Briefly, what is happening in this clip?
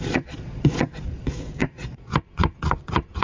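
Chef's knife chopping an onion on a wooden cutting board.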